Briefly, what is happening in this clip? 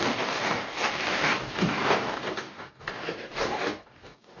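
Latex 260 modelling balloons squeaking and rubbing against each other and the hands as they are twisted and wrapped.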